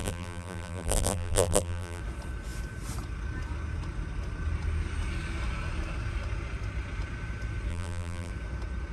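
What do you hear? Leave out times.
Queued road traffic idling, with double-decker buses alongside, heard from inside a car.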